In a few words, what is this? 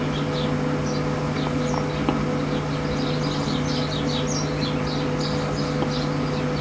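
bird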